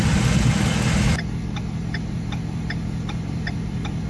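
For the first second and a half, loud rushing wind on the microphone. Then, after a cut, a truck engine idling steadily with its indicator ticking about two and a half times a second, heard from inside the cab.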